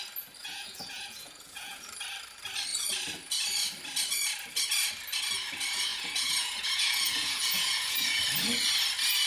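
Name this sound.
whirled object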